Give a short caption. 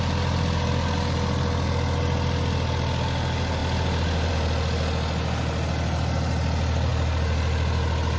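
Massey Ferguson 9500 tractor's diesel engine running steadily as it pulls a three-bottom reversible mould board plough through the soil.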